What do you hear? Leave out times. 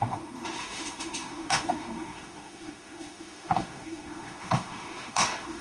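Side cutters snipping off the excess leads of components on an amplifier circuit board: about five sharp, irregularly spaced snips over a faint steady hum.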